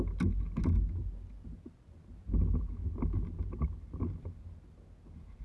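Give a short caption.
Knocks and thumps on a kayak and its gear as a jack crevalle is hauled aboard and handled, over a low, uneven rumble.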